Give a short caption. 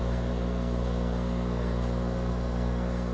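Hydroponic reservoir's pumps running.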